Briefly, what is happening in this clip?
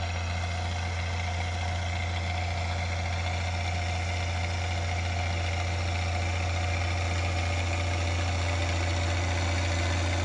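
Ursus 1634 tractor's diesel engine running steadily while pulling a disc harrow through stubble, growing louder as the tractor comes closer.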